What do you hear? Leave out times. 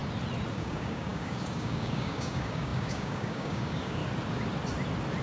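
Outdoor ambience: a steady low background noise with many short, faint bird chirps scattered throughout.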